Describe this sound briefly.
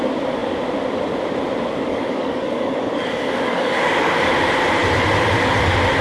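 Loud, harsh, steady noise from heavily distorted, effect-processed audio, building slightly.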